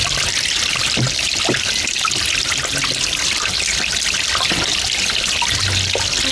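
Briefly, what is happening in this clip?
Small rock waterfall trickling and splashing steadily into a shallow pond.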